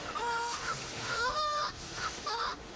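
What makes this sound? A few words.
animal calls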